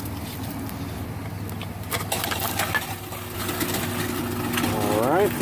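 A 3/4 hp two-stage InSinkErator garbage disposal, just plugged in: a few clicks, then about three and a half seconds in its motor starts and runs with a steady hum. A short rising voice sound comes near the end.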